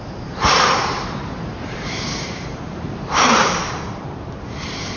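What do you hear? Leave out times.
A small group breathing forcefully in unison in a qigong exercise.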